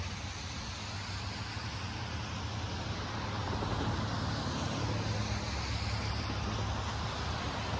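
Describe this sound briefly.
Cars crossing the tracks on rain-wet pavement, their tyres hissing, each one rising and falling in sound as it passes, over a low steady hum.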